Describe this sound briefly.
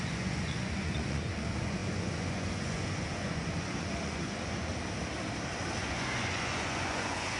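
Road traffic on wet asphalt: engines of passing motorcycles and buses with tyres hissing on the wet road, a steady wash of noise whose low engine rumble swells and fades as heavier vehicles go by.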